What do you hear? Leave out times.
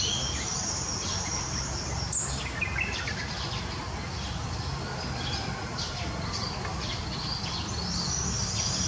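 Outdoor ambience of insects buzzing in a high band that swells in spells, with a few short falling chirps and a couple of sharp clicks.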